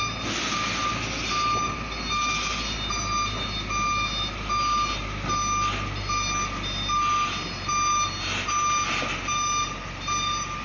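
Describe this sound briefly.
Container truck's reversing alarm beeping steadily as one evenly repeated tone, over the low running of the truck's engine as it manoeuvres. A few short hissing bursts come through now and then.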